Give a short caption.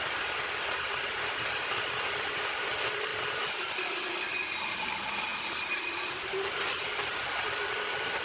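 Homemade table saw cutting MDF board: rasping cutting noise over a steady blade whine.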